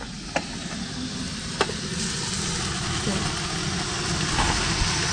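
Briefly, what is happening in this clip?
Masala sizzling in a metal kadai, growing gradually louder.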